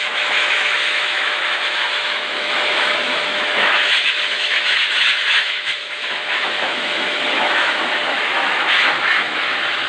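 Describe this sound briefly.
Dog grooming blower forcing air through its hose into a wet, thick-coated dog's fur: a loud steady rush of air over a thin motor whine, swelling and dipping as the nozzle moves over the coat.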